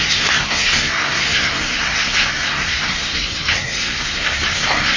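Handheld shower head spraying water over a soapy dog's coat: a steady hiss of running water, with a few brief, sharper sounds.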